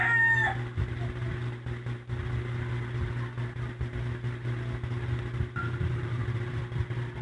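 A rooster's crow trails off within the first second, over a steady low hum like an idling engine.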